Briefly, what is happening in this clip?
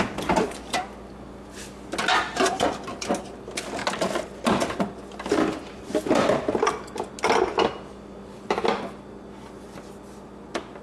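Someone rummaging in an open refrigerator.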